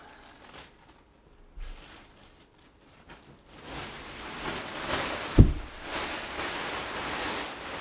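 Clear plastic wrapping being pulled off a vacuum-packed foam mattress: faint rustles at first, then continuous crinkling and rustling of the plastic from a bit past the middle, with a single sharp thump about five and a half seconds in.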